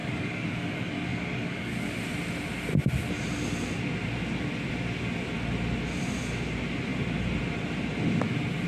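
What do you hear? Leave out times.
Automatic soft-cloth car wash heard from inside the car: a steady rumble of the wash machinery and spray, with cloth strips sweeping over the car.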